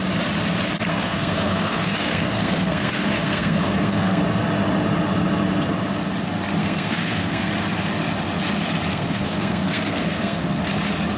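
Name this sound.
food handling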